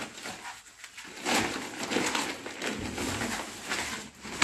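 Plastic shopping bags rustling and crinkling on and off as groceries are taken out of them, with a sharper crackle near the end.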